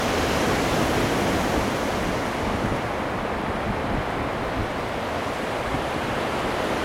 長濱村, Changbin Township - Thunder and the waves
At the seaside, Sound of the waves, Thunder, Very hot weather
Zoom H2n MS+ XY
Changbin Township, Taitung County, Taiwan